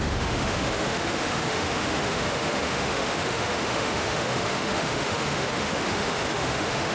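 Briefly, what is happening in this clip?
Large waterfall pouring into a river pool, giving a steady, even rush of falling water.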